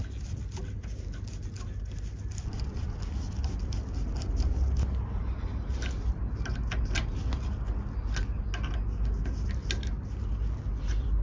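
A small screwdriver turning screws into a sewing machine's metal cover plate: faint, irregular clicks and scrapes of metal on metal as the cover is fastened back on.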